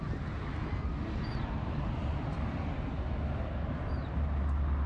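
Outdoor street ambience: steady traffic noise from a nearby road, with a low rumble that swells about four and a half seconds in and a few faint bird chirps.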